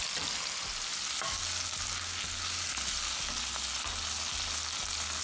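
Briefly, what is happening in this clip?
Ginger, onion, garlic and tomato sizzling in hot oil in a pot as they are sautéed, with a spatula now and then clicking and scraping against the pan as it stirs.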